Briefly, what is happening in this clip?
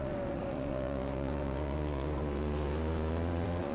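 Motorcycle engine running loud and close at road speed. Its revs climb and drop several times over the stretch.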